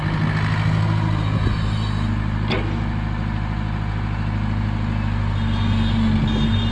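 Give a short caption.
CAT tracked excavator's diesel engine running steadily under load as it digs sand, its note swelling and easing with the work. A couple of sharp clicks or knocks are heard.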